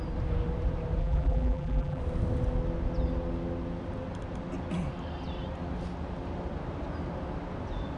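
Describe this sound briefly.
Wind buffeting the microphone of a kayak's bow-mounted camera, a steady low rumble.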